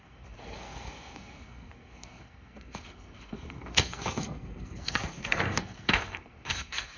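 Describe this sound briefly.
Notebook pages being turned and handled: a series of short paper rustles and scuffs.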